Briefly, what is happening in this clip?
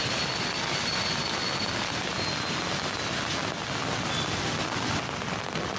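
Steady rain pattering down on the wet ground and the tarp canopy overhead.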